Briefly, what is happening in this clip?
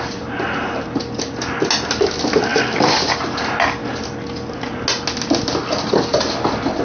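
Boston terrier scampering on a hardwood floor while playing with her dry food: claws clicking on the boards and kibble pieces clattering and skittering across the floor, in irregular sharp clicks.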